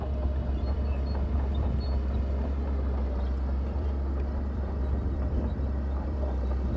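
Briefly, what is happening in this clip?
Heavy diesel earth-moving machinery running continuously, with a steady deep engine drone and a dense metallic rattle over it.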